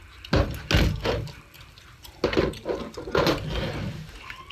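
Close handling noise: a series of about five knocks and clacks with a low rumble, spread unevenly, as hard objects are handled right by the microphone.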